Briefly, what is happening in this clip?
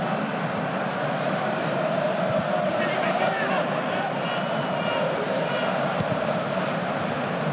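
Broadcast pitch sound from an empty football stadium: a steady background hum with faint, drawn-out calls from players on the pitch.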